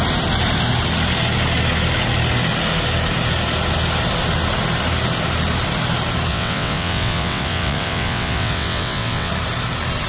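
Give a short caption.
Tractor diesel engines running steadily under load while pulling cultivators through the soil.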